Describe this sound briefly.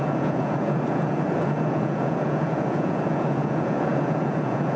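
Steady drone of the jet engines and rushing air heard inside an airliner's passenger cabin in flight, with a constant low hum and a faint high steady tone.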